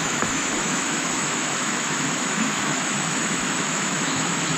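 Steady drone of insects in tropical forest, with one faint click about half a second in.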